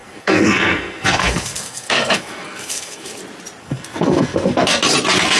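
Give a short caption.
Small glass and metal objects clinking and rattling as they are handled. There are a few sharp clicks.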